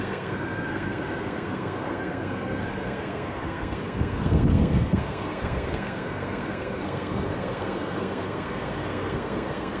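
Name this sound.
background noise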